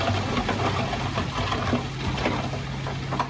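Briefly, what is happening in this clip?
Dump truck's engine running as the hydraulic hoist tips the loaded bed.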